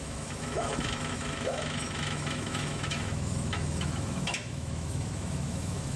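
Skid-steer loader engine idling steadily, with a few sharp metallic knocks and a short rattle over it.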